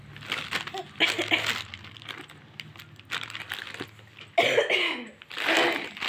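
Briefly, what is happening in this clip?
Plastic snack packets and a chocolate wrapper crinkling in short bursts as they are handled.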